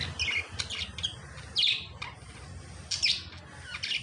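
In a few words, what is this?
bird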